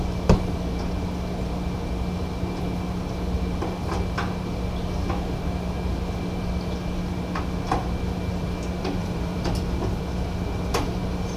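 A long light tube clicking and knocking against the enclosure's light fixture as it is fitted into place: two sharper knocks about half a second and half a second in, then scattered light ticks, over a steady low hum.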